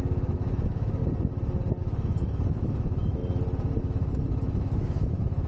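Motorcycle engine running steadily under way, its rapid firing pulses close and loud.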